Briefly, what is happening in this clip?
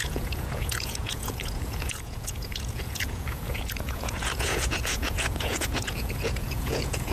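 Close-miked chewing and lip-smacking while eating grilled chicken, with many short wet clicks and smacks, over a steady low hum.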